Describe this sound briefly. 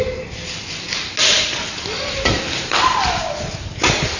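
Badminton rackets hitting a shuttlecock in a short rally.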